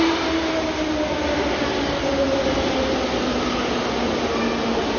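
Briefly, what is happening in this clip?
Electric traction motors of Soviet-style 81-717/714 metro cars whining over the rumble of wheels on rail.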